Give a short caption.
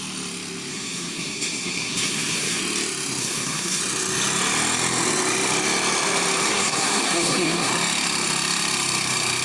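Kawasaki Bayou 250 ATV's single-cylinder four-stroke engine revving up and down as it is ridden.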